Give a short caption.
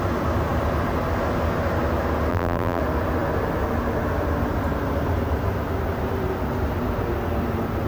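Rubber-tyred Montreal Metro train running through a tunnel, heard from inside the car: a steady, loud rumble and rolling noise.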